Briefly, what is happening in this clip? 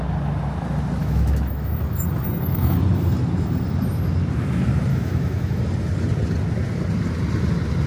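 City street traffic.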